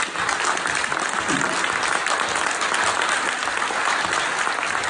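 Audience applauding: many people clapping steadily, with a voice calling out briefly about one and a half seconds in.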